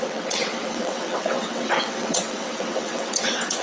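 Computer mouse buttons clicking a few times at irregular intervals, faint over a low steady hiss.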